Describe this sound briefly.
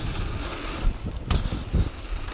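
Wind buffeting the microphone over the rumble of mountain bike tyres rolling fast on a gravel-strewn dirt trail, with a few sharp knocks and rattles from the bike over bumps.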